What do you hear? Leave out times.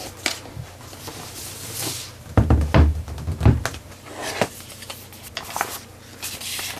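Cardboard and paper packaging of a new Apple MacBook Pro being opened by hand.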